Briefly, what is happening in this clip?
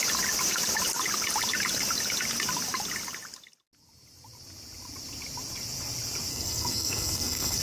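Spring water trickling and dripping.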